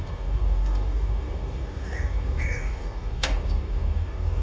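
Steady low background rumble. Over it come a couple of brief squeaks and then two sharp clicks about a second and a half apart, from pliers working on a bundle of CCTV camera cables.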